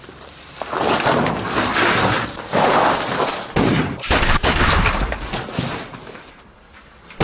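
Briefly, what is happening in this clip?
A fight: scuffling noise with several sharp hits.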